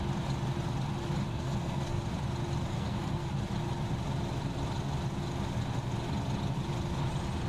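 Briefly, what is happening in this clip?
1996 NovaBUS RTS-06 transit bus with a Detroit Diesel Series 50 and Allison V-drive transmission, heard on board: the diesel runs steadily.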